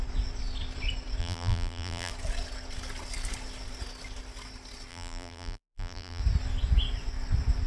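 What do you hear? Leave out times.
Outdoor ambience: many short, high, falling chirps over a low rumble of wind on the microphone.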